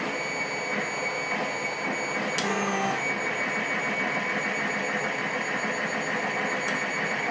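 Hook pick scraping and ticking against the pins of a pin-tumbler cylinder lock held under tension, with one sharp click about two and a half seconds in and a fainter one later, as the picker works under pin 4. A steady hiss with a faint high whine runs underneath.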